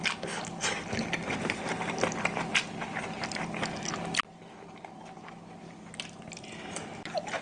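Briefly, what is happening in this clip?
Close-up eating sounds: biting and chewing battered, pan-fried jeon (Korean pancakes, here shrimp skewer jeon).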